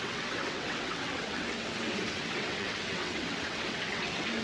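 Steady rushing of falling water, an even hiss with no break.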